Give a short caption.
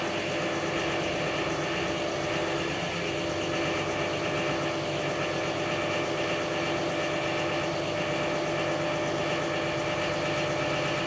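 Caterpillar 330F excavator's diesel engine running at a steady, even speed, with no revving or load changes.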